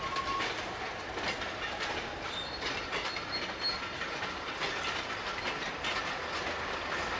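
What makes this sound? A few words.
diesel locomotive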